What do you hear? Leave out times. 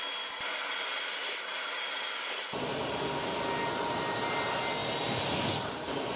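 King Industrial radial arm saw running with a steady whine.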